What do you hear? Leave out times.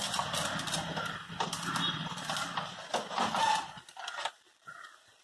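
Hands handling a Hikvision DVR's sheet-metal case.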